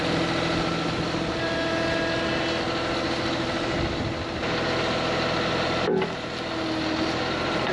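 Komatsu excavator's diesel engine running, with the hydraulics whining and shifting in pitch as the arm lowers its quick hitch onto a bucket. There is a sharp metal clank about six seconds in and a lighter one near the end as the hitch meets the bucket.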